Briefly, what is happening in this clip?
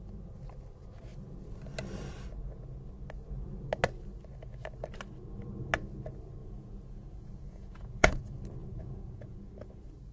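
Close-miked handling of painting materials: scattered small clicks and taps from a paint bottle and paintbrush on a sketchpad, with a couple of brief soft brush-on-paper scrapes.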